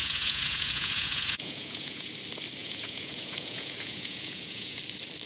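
Needlefish fillets sizzling as they fry in butter and garlic in a small pan: a steady hiss with fine crackles. About a second and a half in the sound changes abruptly and the low rumble under it drops away.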